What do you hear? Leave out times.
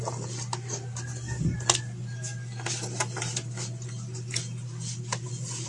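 Low, steady hum from a powered speaker's amplifier, with scattered light clicks and knocks as an RCA plug is pushed into and handled at the input jacks.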